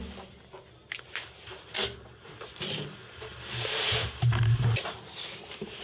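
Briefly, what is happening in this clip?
Scattered knocks and clicks of tools being handled on a wooden bench.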